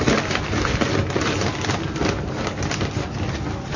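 Sheets of newspaper rustling and crinkling as a glass oil dispenser bottle is unwrapped from them by hand, a dense run of quick crackles.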